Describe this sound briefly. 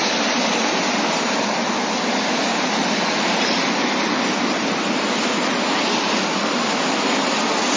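Steady outdoor city noise, a continuous even rush like the traffic of a big avenue, with no distinct events.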